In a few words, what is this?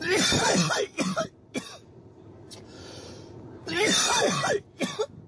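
cough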